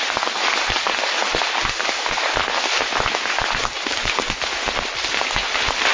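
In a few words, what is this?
fire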